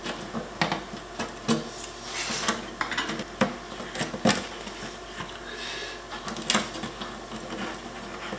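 Irregular small clicks and taps as DIP RAM chips are worked out of and pressed back into their sockets on a microcomputer trainer board, swapping two chips to see whether a stuck-bit memory fault moves with them.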